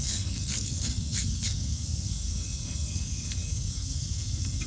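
Hand ratchet clicking in quick strokes as a 10 mm valve-cover bolt is loosened: about seven sharp clicks over the first two seconds, then steady outdoor background noise with a few faint chirps.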